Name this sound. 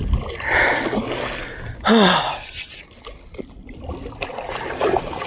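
fish splashing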